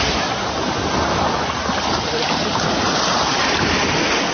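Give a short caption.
Ocean surf washing onto the beach, with wind buffeting the microphone.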